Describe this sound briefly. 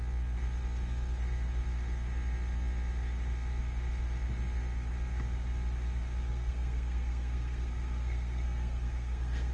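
Steady electrical mains hum with a stack of overtones, with a few faint clicks.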